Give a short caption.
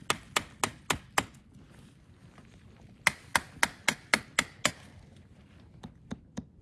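A small hatchet hammering a stake for a tarp guy line into the ground.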